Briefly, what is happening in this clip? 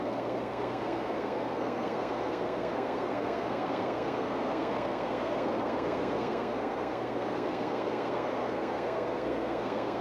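Rushing water of a swift Ozark stream running through rapids.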